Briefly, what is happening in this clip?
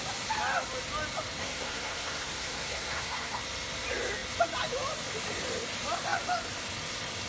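High-pressure washer jet spraying steadily onto a person's body: a constant hiss of water.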